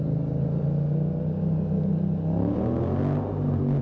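Motorcycle engine running while riding at low speed. The revs climb for a moment about two and a half seconds in, then settle.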